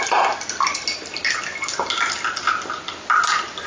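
Thick hot milk mixture pouring from a stainless steel saucepan into a glass dish: a faint, uneven liquid trickle and splash, with a few light clicks.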